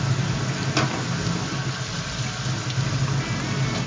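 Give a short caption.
Kitchen tap running into a stainless steel sink while hands are washed under the stream.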